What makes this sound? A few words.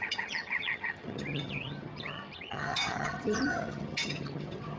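rooster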